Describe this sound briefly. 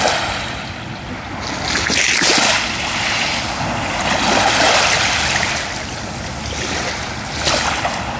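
Small, gentle waves lapping on a sandy, pebbly beach. Each wave breaks with a short wash.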